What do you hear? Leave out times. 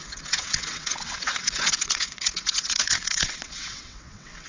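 Dry twigs being snapped by hand and pushed into a small burning wood stove.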